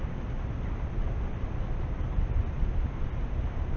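Steady outdoor background noise: a low, uneven rumble with faint hiss above it and no distinct event.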